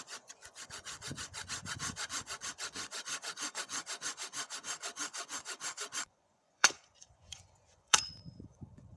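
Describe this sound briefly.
Small hatchet splitting a thin branch.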